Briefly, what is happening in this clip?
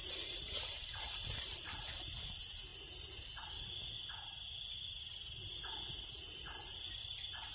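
Crickets and other night insects trill steadily at a high pitch.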